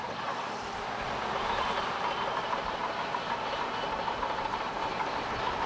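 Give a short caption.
Crawler bulldozer on the move: its diesel engine runs under a fast, steady clatter of steel track links.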